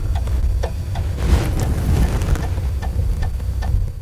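E-mu SP-1200's built-in floppy disk drive reading a disk as it loads sequences and sounds: a steady whirring rumble with a run of irregular ticks from the drive mechanism.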